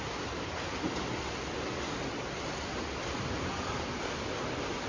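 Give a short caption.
Steady rushing noise of water, as of swimmers splashing in a swimming pool, with no distinct separate splashes.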